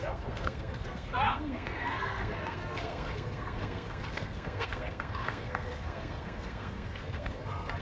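Indistinct voices of softball players and spectators calling out, with one louder call about a second in, over a steady low rumble.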